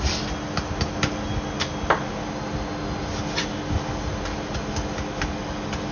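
A knife cutting and trimming raw pork on a wooden cutting board, with scattered light knocks of the blade on the board, over a steady low hum.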